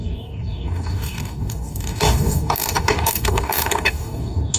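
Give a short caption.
Ratchet wrench clicking in short runs of sharp clicks as a bolt on a Honda Helix scooter's final drive case is loosened.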